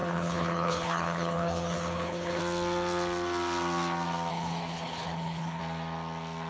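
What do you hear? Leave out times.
Engine and propeller of a giant-scale radio-controlled Grumman F3F model plane in flight.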